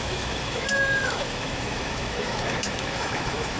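A red fox gives one short, high whine about a second in, with a few sharp clicks later on.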